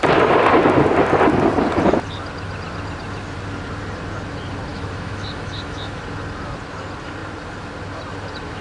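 Loud rumbling of thunder from a supercell thunderstorm for about two seconds, which cuts off suddenly. A much quieter steady low background hum follows.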